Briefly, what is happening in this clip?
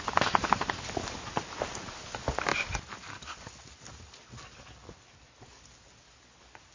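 Footsteps and scattered knocks as sandstone rocks are gathered and carried by hand.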